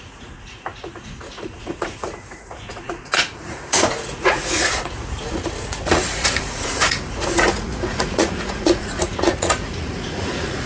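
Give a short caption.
Irregular clicks, taps and knocks of hands handling and fitting parts on a plastic-bodied sewing machine during reassembly.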